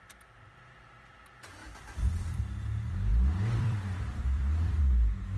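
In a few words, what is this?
car engine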